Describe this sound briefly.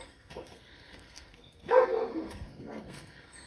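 Sparrowhawk calling in distress while held in the hand.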